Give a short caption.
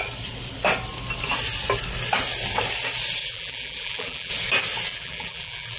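Onion and ginger sizzling in oil in a stainless steel pot, stirred and scraped with a wooden spoon in many short strokes.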